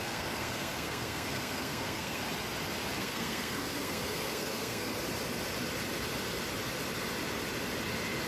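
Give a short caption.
Steady rushing of water pumped up the slope of a FlowRider sheet-wave machine, one even roar of spray throughout.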